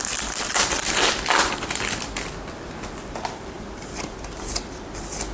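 Foil trading-card booster pack wrapper being torn open and crinkled, a dense burst of crackling rustle for the first two seconds or so, then a few faint soft ticks as the cards inside are handled.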